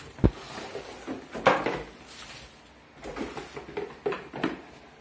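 Cardboard box and plastic-wrapped parts being handled: a dull thump about half a second in, then bursts of cardboard and plastic rustling and knocking.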